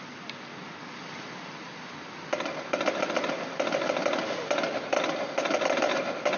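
Marching band drumline on snare drums, entering about two seconds in with a rapid, rhythmic run of sharp strokes after a quiet stretch.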